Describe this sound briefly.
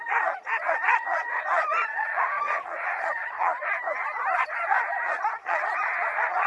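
A harnessed sled-dog team of huskies barking and yelping at once, many overlapping calls in a dense, continuous chorus.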